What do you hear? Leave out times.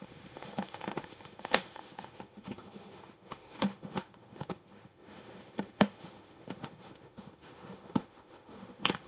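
Hands working a fabric chin curtain into the plastic snap fasteners of a helmet's lower rim.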